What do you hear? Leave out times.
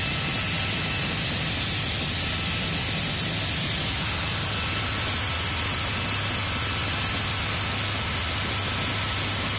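Robinson R66 helicopter in flight heard from inside the cabin: the steady, loud drone of its rotor and Rolls-Royce RR300 turboshaft engine, with thin steady whines over a low rumble.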